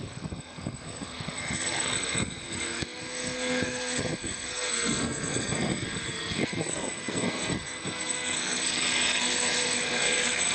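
Twin electric motors and propellers of an RC plane running in flight overhead, a steady high whine that grows louder toward the end, over irregular low rumbling.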